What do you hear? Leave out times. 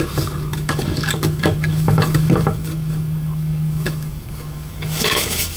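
Irregular clicks, taps and scrapes of hands and tools working on a studio monitor's parts during a teardown, over a low steady hum.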